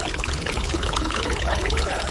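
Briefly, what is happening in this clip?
Water trickling steadily from a bamboo spout into a stone water basin, with voices in the background.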